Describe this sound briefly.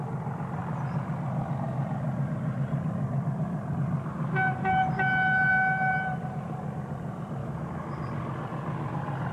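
Two English Electric Class 37 diesel locomotives working hard on a steep climb, their V12 engines giving a steady deep rumble that grows louder as they approach.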